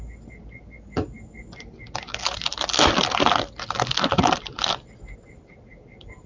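A foil-wrapped 2024 AFL Select Footy Stars trading-card pack being torn open and crinkled by hand. A run of ripping and crinkling starts about one and a half seconds in, is sharpest about two and a half seconds in, and stops about four and a half seconds in.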